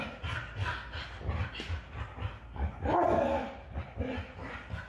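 Dogs playing: scuffling with light thumps of paws on a rug, and one loud bark about three seconds in.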